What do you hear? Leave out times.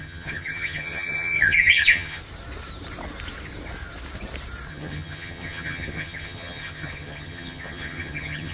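Wild birds calling.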